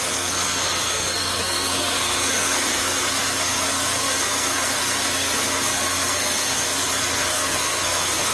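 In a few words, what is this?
table saw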